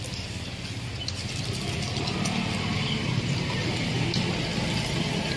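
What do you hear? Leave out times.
Duck pieces deep-frying in a large pot of hot oil, sizzling steadily while a wire spider strainer stirs them.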